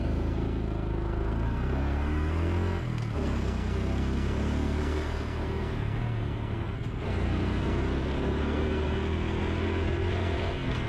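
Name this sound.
motorcycle engine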